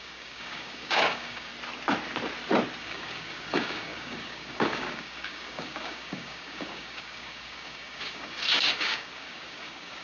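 Boot footsteps on a wooden floor: a run of uneven knocks, with a louder clatter of several knocks near the end.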